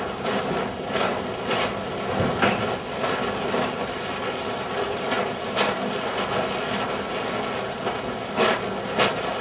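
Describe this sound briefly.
Cobra oxy-fuel welding torch flame hissing steadily on a molten steel pool, with irregular crackling throughout.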